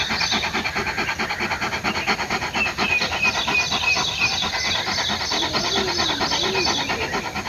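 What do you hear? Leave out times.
A Pakistani bully dog panting steadily with its mouth open.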